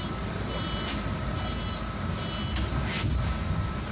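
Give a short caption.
City bus door-closing warning.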